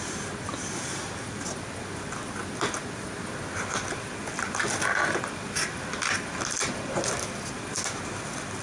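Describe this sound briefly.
Hands handling a small card model building on a desk: irregular scratches, taps and paper rustles as the walls and tabs are pressed and turned.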